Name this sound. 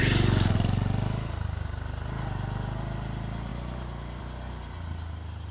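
vehicle engine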